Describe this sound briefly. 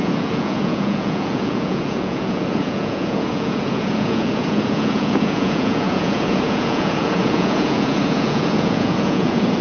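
Heavy street traffic.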